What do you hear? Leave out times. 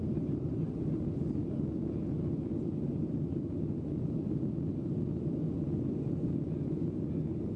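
Boeing 737-700 cabin noise heard over the wing during the takeoff roll, liftoff and initial climb, with its CFM56-7B engines at takeoff thrust. It is a steady, deep engine and airflow noise that holds an even level.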